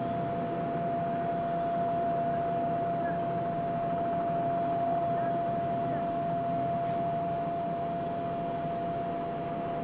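Steady machinery drone from a cargo ship's engines passing close by, with a constant whine held at one pitch.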